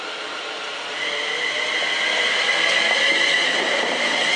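London Midland Class 350 Desiro electric multiple unit running past close by: a steady high traction-motor whine over wheel and rail noise, getting louder from about a second in as the train comes alongside.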